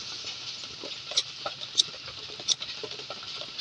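A handheld plastic lighter handled in the fingers: three short sharp clicks, about one and a half seconds in, at two seconds and near three seconds, over a faint steady high hiss.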